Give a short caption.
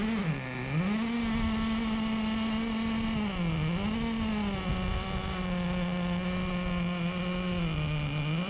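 The 3.3 two-stroke nitro engine of a Traxxas Nitro Sport RC truck runs loudly at steady high revs, with the rear wheel spinning, and drops and picks up again several times.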